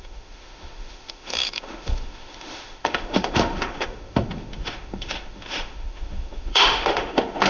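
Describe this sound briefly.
Metal clicks and clinks of a 9/16-inch box-end wrench working a bolt on a truck's steel rack.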